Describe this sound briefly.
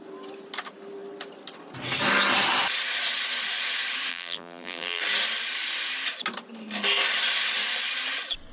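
Makita sliding compound mitre saw starting up with a rising whine and cutting down through a stack of pine boards, in three loud bursts with short dips between them. Before the first cut, the boards are handled against the fence with a few clicks and knocks.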